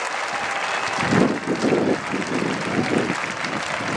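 Crowd applauding, the sound growing fuller about a second in.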